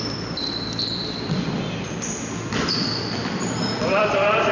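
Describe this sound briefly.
Basketball being dribbled on a hardwood gym floor during play, with sneakers squeaking and voices shouting in the echoing hall.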